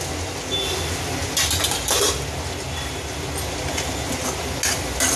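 Long steel spoon stirring and scraping thick tomato-onion masala paste in a stainless steel kadhai, with sharp metal clinks from about a second and a half to two seconds in and again near the end, over a steady low hum.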